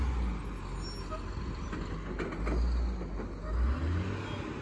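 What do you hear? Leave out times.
Diesel engine of an automated side-loader garbage truck running, revving up in surges several times as the truck manoeuvres.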